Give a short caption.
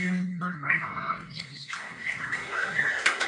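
Small cage birds chirping in many short, repeated calls. Wings flutter and there are clicks from the wire cage as a hand works inside it.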